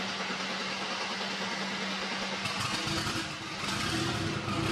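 Mercedes 300TE's straight-six engine being cranked by the starter motor at about 150 rpm. About three seconds in it catches and settles into a low idle near 400 rpm. This is a cold start of an engine running on LPG under Megasquirt control.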